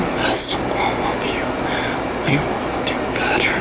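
A man whispering close to the microphone, in short breathy phrases, over a steady hiss.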